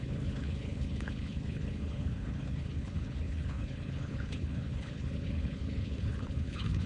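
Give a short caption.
A steady low engine drone.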